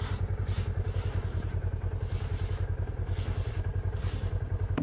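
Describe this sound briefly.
An engine idling steadily.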